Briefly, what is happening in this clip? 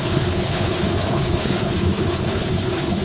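Shrimp, ayote squash and onions sizzling steadily on a teppanyaki steel griddle, with a steady hum underneath.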